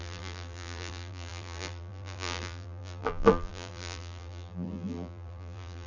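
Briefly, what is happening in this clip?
Plastic packaging bags crinkling and rustling as cables are unwrapped from them.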